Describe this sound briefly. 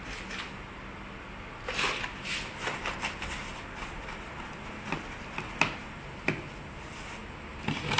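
Hands scooping and pressing dry potting soil into a plastic pot, heard as irregular bursts of rustling and scraping.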